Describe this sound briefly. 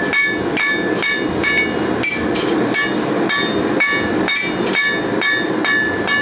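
Blacksmith's hand hammer beating red-hot steel held in tongs on an anvil, forging a scissors blade: a fast, steady run of blows, each with a ringing metallic tone.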